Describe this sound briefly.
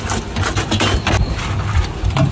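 Metal spoon stirring thick flour-and-water batter in an aluminium pot: wet stirring with scattered sharp clicks of the spoon against the pot's side.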